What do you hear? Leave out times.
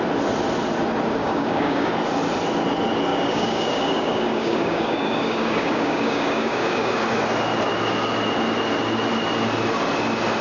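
New York City subway train pulling into an underground station and slowing to a stop.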